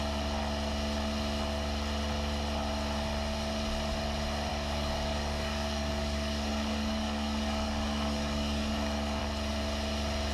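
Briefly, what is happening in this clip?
High-pressure washer running steadily: a constant machine hum under the hiss of the water jet from the lance spraying the car's bodywork.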